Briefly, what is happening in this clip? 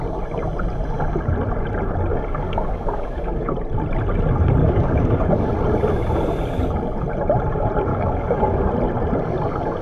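Underwater sound of scuba divers breathing through regulators: a steady muffled bubbling rumble of exhaled air.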